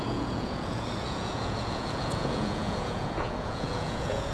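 Simulated truck engine sound played through the small Bluetooth speakers mounted on an RC truck as it drives, a steady rumble.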